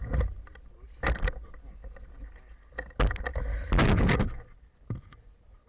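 Handling noise from a phone camera being jostled about in a boat: irregular knocks, thuds and rubbing on the microphone over a low rumble. The longest and loudest burst comes about three and a half seconds in.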